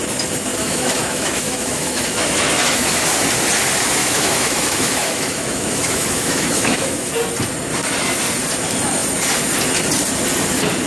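Automatic shrink-wrap packaging line running: the wrapping machine's conveyors, rollers and sealing mechanism make a steady, dense mechanical rattle.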